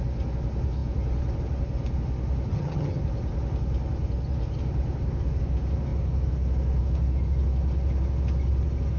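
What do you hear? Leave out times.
Semi truck on the move.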